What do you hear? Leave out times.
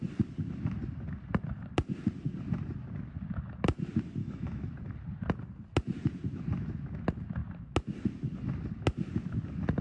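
A 2-inch, 48-shot consumer fireworks cake firing shot after shot.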